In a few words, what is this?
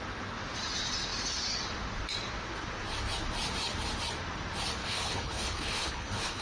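hand rubbing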